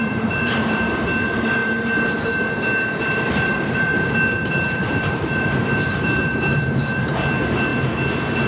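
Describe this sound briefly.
Double-stack intermodal container cars rolling past at speed, their wheels clattering over the rail joints in a steady, unbroken rumble. Over it runs a steady high ringing tone from the level crossing's warning bell.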